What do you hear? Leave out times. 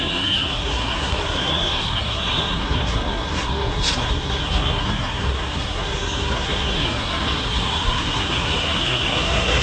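Busy street traffic.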